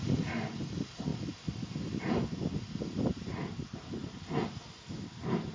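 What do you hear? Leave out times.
Steam tank locomotive pulling away with a train of coaches: a steady hiss of steam.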